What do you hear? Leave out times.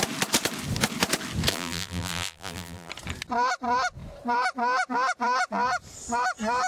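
Canada goose honking.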